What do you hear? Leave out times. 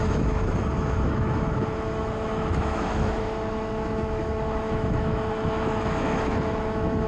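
Road traffic passing close by at speed, each vehicle's tyre and engine noise swelling and fading in turn.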